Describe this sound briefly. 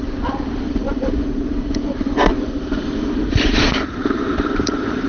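Motorcycle engine running steadily at low speed, with a few sharp knocks.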